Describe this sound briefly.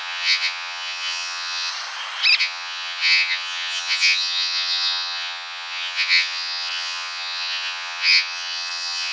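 White-breasted nuthatch calling over and over.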